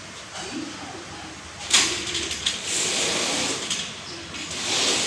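Pleated insect mesh screen panels sliding along their door tracks, a hissing, rushing slide, with a sharp clack about one and a half seconds in.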